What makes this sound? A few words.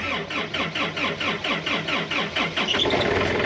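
diesel engine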